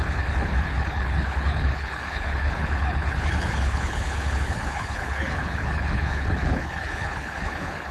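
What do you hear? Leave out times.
Truck-mounted mobile crane's diesel engine running steadily under load while it hoists a commercial HVAC unit.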